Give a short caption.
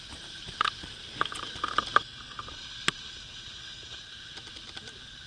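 Footfalls of a trail runner on a steep dirt path.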